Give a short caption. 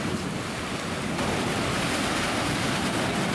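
Surf breaking against a rocky shore, with wind rushing over the microphone.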